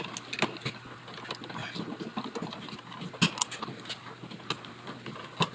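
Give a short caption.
Screwdriver working the mounting screws of wall switches in a switch box: scattered small clicks and ticks of metal and plastic.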